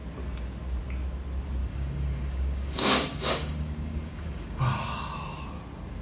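A man sniffing hard twice through his nose about two and a half seconds in, then letting out a breathy exhale about two seconds later, short of breath from the burn of extremely spicy noodles.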